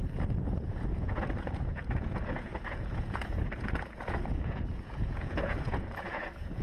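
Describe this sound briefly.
Downhill mountain bike rattling and clattering over a rough, rocky dirt trail at speed, with wind buffeting the camera's microphone throughout.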